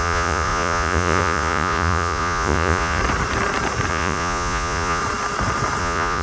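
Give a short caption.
Electric dirt bike's motor whining as it is ridden, its pitch sinking and rising slowly with speed, over a steady rushing hiss and low wind rumble.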